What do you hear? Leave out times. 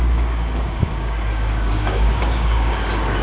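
Diesel locomotive engine idling with a steady low hum.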